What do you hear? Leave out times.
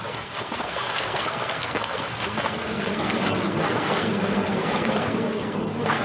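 Shallow lagoon water splashing and trickling, with many small ticks.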